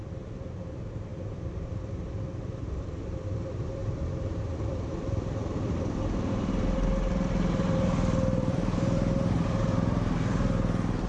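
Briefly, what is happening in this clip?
1/8-scale ride-on train, four EMD-style locomotives coupled and run together, approaching along a wooden trestle.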